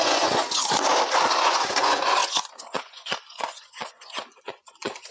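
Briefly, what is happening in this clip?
Close-miked crunching of freezer frost being chewed, a rapid crackle of small snaps.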